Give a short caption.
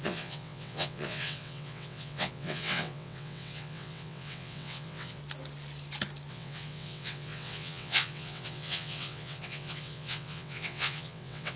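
Soft butter slime being squished, stretched and pressed by hand, giving irregular small clicks and pops, sometimes in quick clusters.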